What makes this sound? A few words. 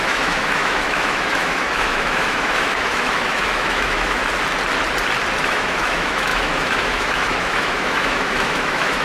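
applause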